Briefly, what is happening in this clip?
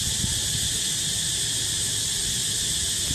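Steady high-pitched chorus of insects buzzing.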